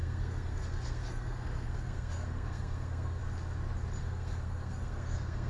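Steady low hum with a background hiss, unchanging throughout: the recording's background noise, with only a few faint ticks.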